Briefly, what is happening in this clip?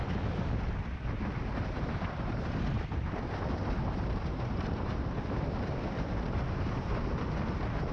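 Heavy wind buffeting the microphone over the rush and spray of water under a windsurf board planing at speed. The noise grows a little louder as the board accelerates.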